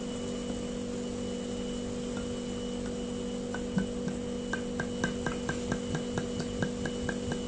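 Homemade rakija glugging faintly out of a narrow-necked glass bottle into a small drinking glass, about four quick glugs a second through the second half, over a steady electrical hum.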